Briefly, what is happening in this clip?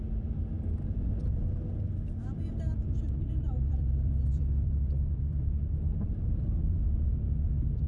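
Car engine running while driving, heard from inside the cabin, its low note rising and falling with the throttle over a steady hum.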